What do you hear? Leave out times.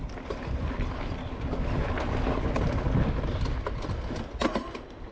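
Mountain bike riding a dirt and gravel trail, heard from on the bike: tyres rolling and crunching over dirt and stones, with the frame and parts rattling and clicking.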